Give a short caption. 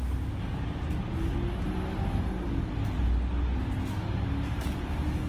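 Alexander Dennis Enviro500 MMC double-decker bus engine, heard from inside the bus, idling.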